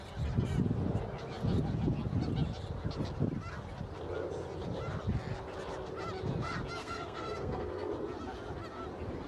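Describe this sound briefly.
A flock of snow geese calling without a break, with many short honks overlapping one another.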